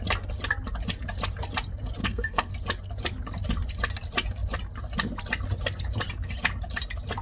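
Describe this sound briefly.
Labrador retriever lapping water from a stainless steel bowl.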